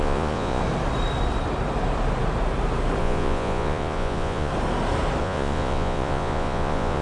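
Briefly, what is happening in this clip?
Motor scooter running steadily under way as it climbs a spiral parking ramp, its engine mixed with road and wind noise at an even level.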